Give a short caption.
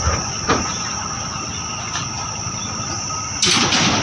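Steady high-pitched drone of insects, such as crickets or cicadas.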